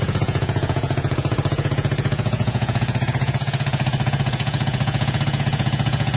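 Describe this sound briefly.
Honda ATC 200E's single-cylinder four-stroke engine running loud and close.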